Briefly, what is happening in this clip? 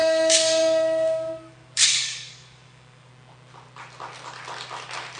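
A Korean court ensemble's held wind-instrument note is cut off by sharp wooden cracks of the bak clapper, struck to close the piece.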